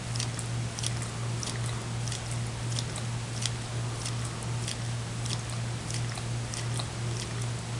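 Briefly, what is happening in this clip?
A greyhound licking frozen dog ice cream out of a small cup.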